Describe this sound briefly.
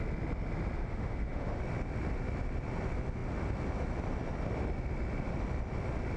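Steady rushing wind noise on the microphone of an RC flying wing in flight.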